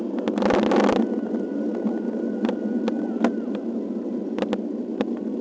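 Wind and road rumble on the microphone of a camera riding along on a bicycle, with scattered clicks and rattles from bumps. A louder rush of noise comes about half a second in and again near the end.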